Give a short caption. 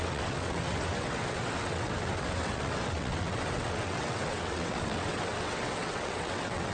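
Steady heavy rain with distant thunder: low rolling rumbles swell up a few times.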